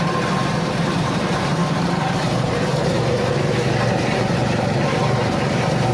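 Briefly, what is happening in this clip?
Small engine driving a coconut-husk grinding mill, running steadily under load as it shreds husk into coir fibre and cocopeat, with the engine noise and the mill's grinding blended into one continuous sound.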